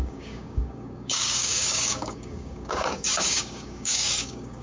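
Aerosol cooking spray hissing into a foil loaf pan to grease it: one burst of about a second, then three shorter bursts, with a couple of light clicks between them.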